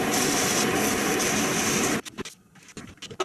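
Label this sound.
metal lathe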